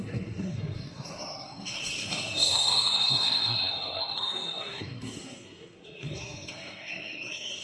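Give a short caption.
Basketball bouncing on a hardwood gym floor during free throws and play, with players' and spectators' voices echoing in the large hall.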